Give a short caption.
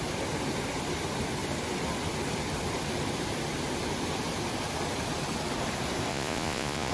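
Mountain creek rushing over boulders and small cascades: a steady, full rush of water.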